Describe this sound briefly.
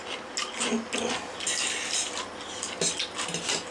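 Forks clinking and scraping on stainless steel plates, many sharp, irregular clinks as two people eat noodles.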